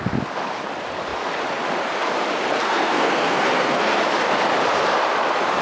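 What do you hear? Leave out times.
Small sea waves breaking and washing up a sandy beach.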